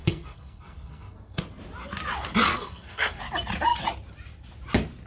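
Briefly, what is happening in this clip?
Rottweiler panting in a steady run of quick breaths.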